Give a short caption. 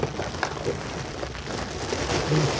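Clear plastic bag and paper packaging crinkling and rustling as they are handled and pulled off a hand vacuum, with irregular crackles and a few louder handling noises.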